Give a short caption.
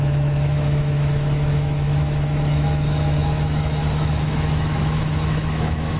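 Car driving at a steady low speed, heard from inside the cabin: a constant low engine drone with tyre and road noise.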